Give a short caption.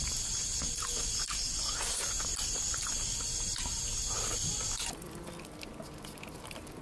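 Close-up eating by hand: chewing, lip smacks and fingers working rice and fish curry, heard as scattered soft clicks and smacks.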